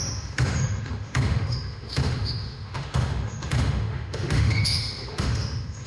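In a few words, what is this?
basketball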